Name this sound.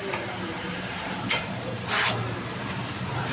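brake rotor hub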